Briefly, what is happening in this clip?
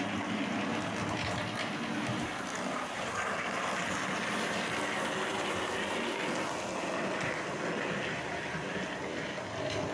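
Model trains running on the layout's track: a steady rumbling whir of motors and wheels on the rails with occasional small clicks.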